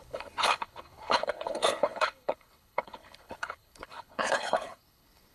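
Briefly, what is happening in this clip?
Metal camp cookware of a small coffee kit being handled and set up: a run of sharp clinks and clatters.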